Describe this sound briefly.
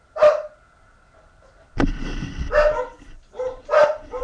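Dog barking in short single barks, three in quick succession.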